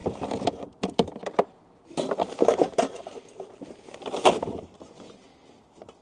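Handling noises as an induction cooktop is set into a plastic storage box and a cook set in a cloth bag is pushed in after it: scattered knocks, clatter and scraping, the loudest knock about four and a half seconds in, quieter near the end.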